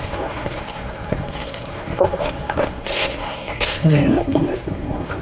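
Plastic bags rustling and crinkling on a table, with a single sharp click about two seconds in. Low voices murmur in the background.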